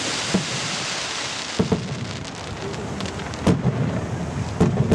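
Aerial fireworks shells bursting overhead: sharp booms about half a second in, twice near two seconds, and a cluster near four and five seconds. Each boom rolls into an echoing rumble, over a steady hiss between the bursts.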